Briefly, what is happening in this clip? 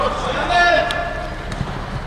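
Men shouting and calling out across an indoor five-a-side football pitch, with a few sharp thuds of the football.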